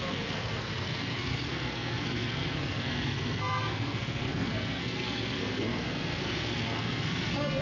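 Motorcycle engine running at walking pace, a steady low engine note, with a short beep about halfway through.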